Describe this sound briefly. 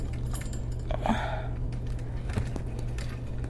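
Handling noise from a phone camera being moved and repositioned: scattered clicks, knocks and rustles, with a steady low hum underneath.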